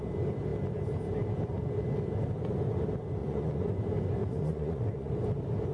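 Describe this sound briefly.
Steady drone inside a jet airliner's cabin during the climb after takeoff: engine and airflow noise with a constant low hum.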